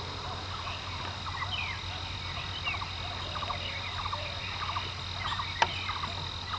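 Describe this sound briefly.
Forest ambience of many short, repeated bird chirps and calls over a continuous high insect drone.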